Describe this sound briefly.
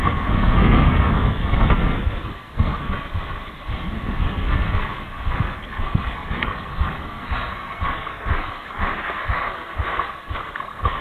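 Wind gusting on the microphone, with water lapping against the shore rocks.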